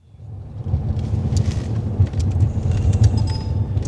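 A steady low rumble of a police car's engine and road noise, heard from inside the cabin at speed, fading in at the start, with a few faint clicks.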